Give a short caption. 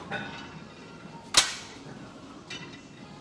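A lifter's forceful breathing during a heavy set of cable reverse curls.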